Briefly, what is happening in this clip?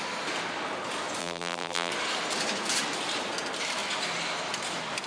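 Loud, steady factory noise of running machinery, with frequent sharp metallic clicks and clatter throughout.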